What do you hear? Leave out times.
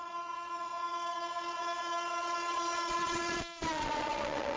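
Express train, the Sampoorna Kranti Express, approaching with its locomotive horn held in one long blast; the horn's pitch drops as the locomotive passes alongside.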